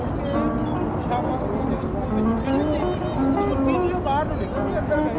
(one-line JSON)
{"title": "lisboa Portugal Praça do Comercio - Marco Alexandre by the river tejo, praça do comercio", "date": "2014-01-10 12:00:00", "description": "sitting by the river tejo listening to the seagulls the river, a acoustic guitar player. people gather in the area to relax an catch some sun while gazing at the land scape.", "latitude": "38.71", "longitude": "-9.14", "altitude": "1", "timezone": "Europe/Lisbon"}